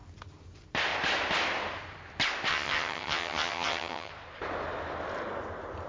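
A loud rushing noise starts suddenly about half a second in. In the middle comes a quick run of about six sharp cracks, roughly three a second, and then it settles into a steadier rush.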